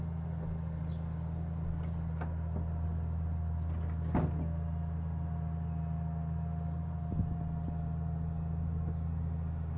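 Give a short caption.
Diesel excavator engine running steadily through a house demolition, with a few sharp knocks and cracks.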